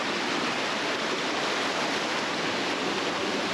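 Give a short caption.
Waterfall rushing loudly and steadily, a dense even roar of falling water.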